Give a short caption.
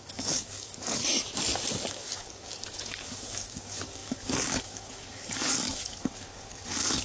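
Knife skinning a black bear carcass.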